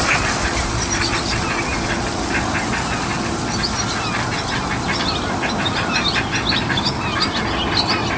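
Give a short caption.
Ducks quacking repeatedly on the water, with a steady low hum underneath.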